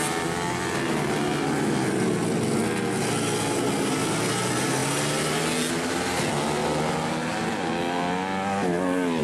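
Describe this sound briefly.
Yamaha F1ZR two-stroke road-race motorcycles revving hard as they pass one after another.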